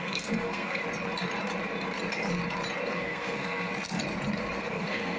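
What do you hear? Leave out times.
Small twin-shaft claw shredder running steadily, its rotating cutter discs tearing up Tetra Pak cartons and packaging. A steady machine hum runs under scattered sharp cracks.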